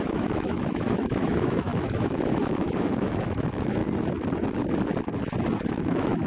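Wind buffeting the camera's microphone: a steady, low, fluctuating rumble.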